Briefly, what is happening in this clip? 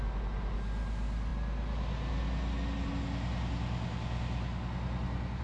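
Scania R-series truck's diesel engine running with a steady low drone, heard from inside the cab.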